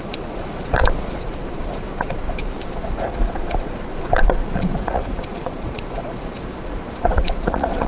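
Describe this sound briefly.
Underwater recording: a low steady water hiss broken by several sharp knocks and clicks.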